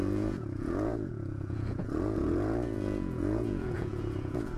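Small dirt bike engine revving up and down over and over, its pitch rising and falling about every second as the throttle is worked on a muddy trail, with rattling from the bike.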